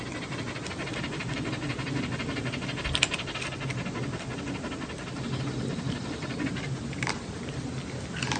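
A dog panting faintly, with a few faint short clicks around the middle and near the end.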